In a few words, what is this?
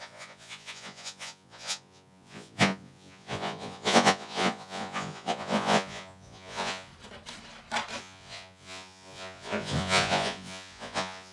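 plastic packaging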